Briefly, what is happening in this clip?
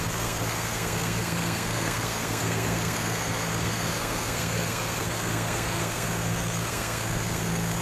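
Rice combine harvester running steadily, heard from on board: a constant low engine and threshing drone with a hiss of threshed grain pouring from the auger spout into the grain tank.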